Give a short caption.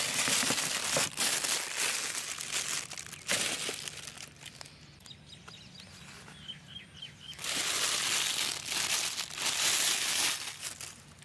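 Thin plastic packaging bag crinkling and rustling in several bursts as a toy is unwrapped by hand, with a few sharp clicks and knocks from the packaging.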